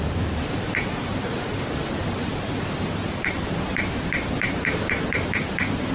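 Sharp clicks from taps on an LG L40 smartphone's touchscreen: a single click as the Calculator app is opened, then, after a pause, nine quick clicks speeding up as digits are keyed in.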